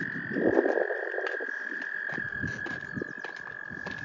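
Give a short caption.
Steady high-pitched drone of a chirping insect chorus.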